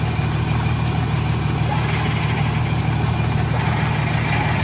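Toyota Land Cruiser hardtop's engine idling steadily, a low even engine sound with no revving.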